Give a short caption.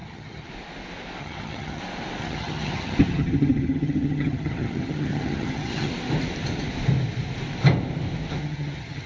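Shallow surf washing over the mud shore against the beached tanker's hull, a steady noisy rush.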